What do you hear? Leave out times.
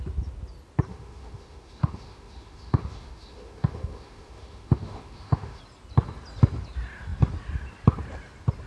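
Basketball bouncing on an outdoor hard court.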